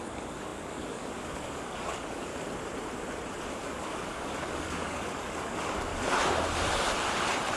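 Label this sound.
ocean waves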